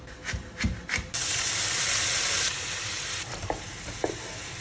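A kitchen knife chopping green onions on a wooden cutting board, several quick strokes. About a second in, a frying pan sizzling steadily, louder at first, with two light knocks near the end as tofu cubes are slid off the board into the pan.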